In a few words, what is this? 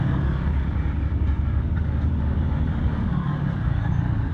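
vehicle engine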